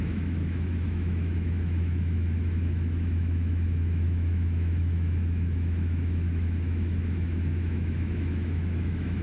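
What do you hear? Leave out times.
Cabin noise of a de Havilland Twin Otter in flight: its two turboprop engines and propellers give a loud, steady low drone, heard from inside the unpressurised cabin.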